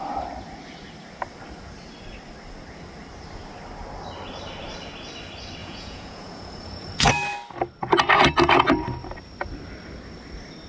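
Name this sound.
air rifle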